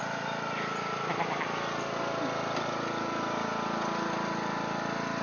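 John Deere riding lawn mower's engine running steadily under the load of towing a skateboarder.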